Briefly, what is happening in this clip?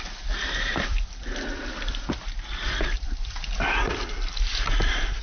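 Hiking shoes scuffing and stepping on a steep wet rock slab during a slow climb.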